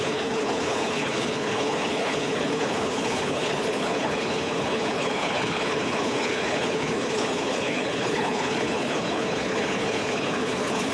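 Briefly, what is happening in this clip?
A freight train of empty covered grain hopper cars rolls past at speed: a loud, steady rumble and rattle of car wheels on the rails that does not let up.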